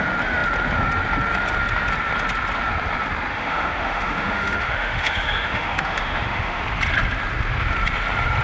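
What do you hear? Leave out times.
Electric mountain bike riding over packed snow: the motor's steady whine, drifting slightly in pitch, over tyre and wind noise.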